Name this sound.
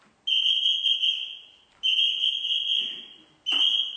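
whistle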